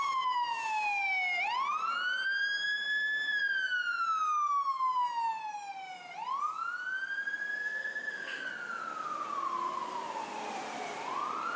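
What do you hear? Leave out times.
Fire truck sirens wailing.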